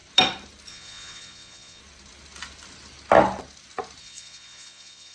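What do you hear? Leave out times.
Small glass bowl and dishes being handled and set down on a wooden table: a few light clinks and knocks.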